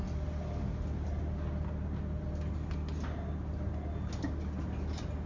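Steady low hum of a vertical plastic injection moulding machine running, with a few short sharp clicks in the second half as the metal mould block is slid into place under the nozzle.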